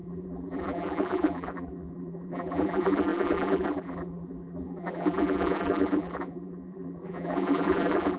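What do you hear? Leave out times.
Compact electric sewing machine stitching in short runs.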